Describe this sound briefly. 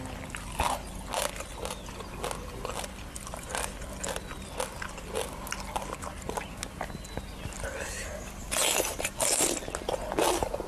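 Close-miked chewing and crisp crunching of a mouthful of papaya salad with raw rice-field crabs and fresh raw vegetables: a run of small crunches and mouth clicks.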